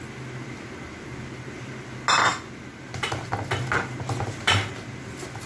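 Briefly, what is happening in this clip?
Spoon scraping and clinking against a stainless steel bowl as dhokla batter is emptied into an oiled steel plate, with scattered metal clinks and knocks of steel dishware.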